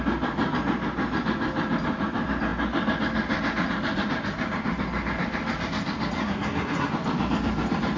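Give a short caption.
TKt48 steam tank locomotive hauling a train.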